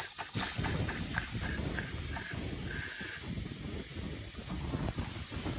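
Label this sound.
toy steam engine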